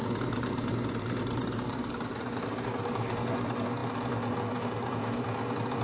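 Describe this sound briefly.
Delta drill press running steadily, its bit boring lengthwise down the centre of a wooden dowel held in a block.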